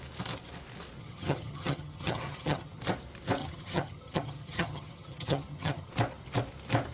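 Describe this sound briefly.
Kitchen knife chopping green onions on a plastic cutting board.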